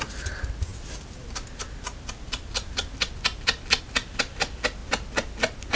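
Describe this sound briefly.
Rapid tapping of an ink sponge dabbing ink onto the edges of a cardstock layer: a few scattered taps.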